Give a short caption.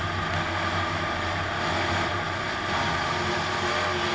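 Dirt-track race car's engine running hard at racing speed, heard from inside the cockpit, its pitch rising and easing slightly through the turns.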